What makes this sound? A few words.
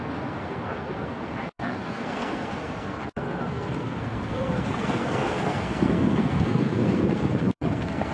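wind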